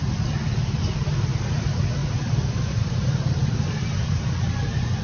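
A motor vehicle engine idling steadily, heard as an even low rumble.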